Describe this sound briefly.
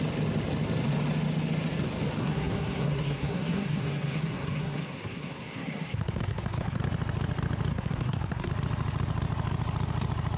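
A junior-dragster starter spins the 1911 Indian 1000cc V-twin board-track racer engine with the compression release lifting the exhaust valves.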